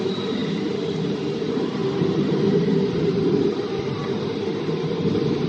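Indoor river raft ride rumbling steadily as the raft floats through the water channel, with the rush of the ride's artificial waterfalls.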